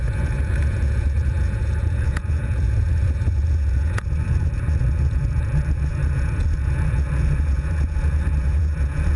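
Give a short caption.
Wind buffeting the microphone of a GoPro HD2 mounted on a road bike's handlebars while riding: a loud, steady, low rumble with no breaks.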